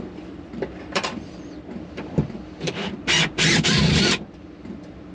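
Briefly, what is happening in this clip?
A few light clicks and knocks of handling.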